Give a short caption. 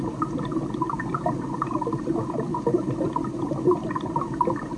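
Underwater water ambience: a steady rush of water with constant small bubbling pops.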